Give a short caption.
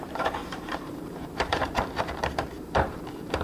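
Hard plastic toy helicopter parts handled and pressed together: scattered clicks, taps and brief scrapes as a side panel is fitted onto the fuselage.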